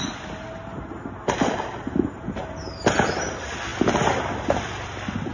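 Fireworks going off: several sharp bangs a second or so apart, each trailing off in an echo, with a faint falling whistle near the start.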